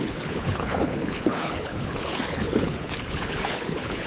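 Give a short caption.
Sea kayak being paddled through choppy, breaking water: a steady rush of water along the hull with frequent short splashes from the bow and paddle, and wind buffeting the microphone.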